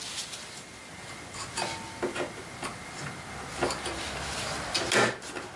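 Scattered light clicks and clinks of hand tools and small metal parts being handled during a snowmobile drive-shaft bearing job, with one louder sharp clank about five seconds in.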